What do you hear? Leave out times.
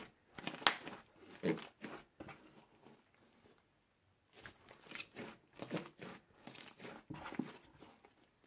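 Homemade clear slime mixed with shaving foam and nail polish being stretched, folded and pressed by hand, giving off bursts of small clicks and pops. The sound comes in four spells of handling with short pauses between them.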